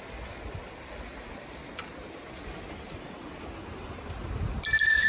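Rough sea washing against the rocks of the shore, a steady rush of water. About four and a half seconds in, a louder added sound with steady high ringing tones cuts in sharply over it.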